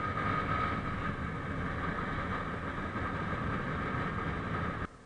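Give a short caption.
Steady engine and road noise of a motorcycle being ridden, heard from a camera mounted on the bike.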